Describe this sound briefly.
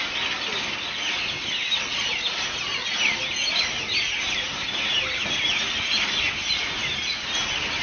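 A flock of small swirling birds chirping constantly, many high calls overlapping.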